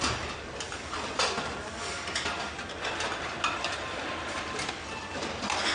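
Light clinks and taps of tableware, chopsticks or utensils against dishes, scattered irregularly over a low background.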